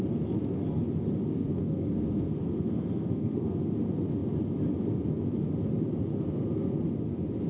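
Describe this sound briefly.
Airbus A320 cabin noise during the climb after takeoff: the engines and rushing air heard from inside the passenger cabin as a steady low rumble.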